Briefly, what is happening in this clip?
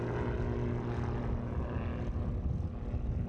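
Kestrel Hawk ultralight's engine and propeller in flight.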